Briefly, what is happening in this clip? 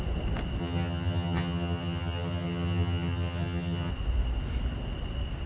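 Night insects trilling steadily and high-pitched over a constant low rumble of city traffic.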